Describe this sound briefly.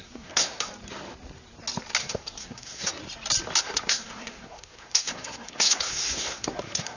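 Steel rapier blades clashing in an irregular series of sharp metallic strikes as two fencers exchange blows.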